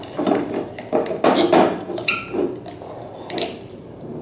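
A plastic syringe clinks and scrapes against a glass beaker as its plunger is worked to draw up a thick, viscous copper–ammonia cellulose solution. A series of irregular clicks and rubbing sounds, with a brief squeak a little over two seconds in.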